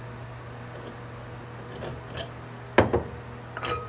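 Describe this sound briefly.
Metal clinks and knocks from a mini tire changer and the wheel on it being handled.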